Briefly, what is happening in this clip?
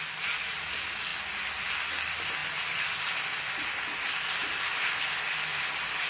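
Chopped onions and chili-tomato sauce sizzling in a hot nonstick kadai while a wooden spatula stirs them.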